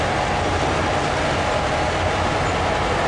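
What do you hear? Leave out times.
Heavy earthmoving machinery running steadily.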